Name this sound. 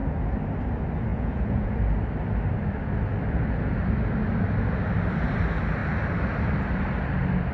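traffic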